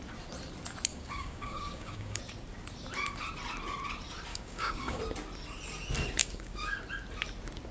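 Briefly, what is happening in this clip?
Senegal parrots making scattered soft chirps and short squawks.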